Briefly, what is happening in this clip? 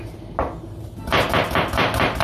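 Kitchen knife dicing an onion on a cutting board.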